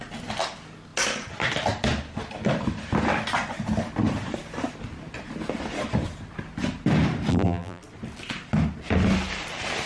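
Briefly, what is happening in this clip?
Handling noise as sneakers are put down and the next pair picked up: irregular knocks, clicks and rustles.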